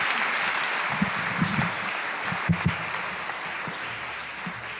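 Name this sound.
applause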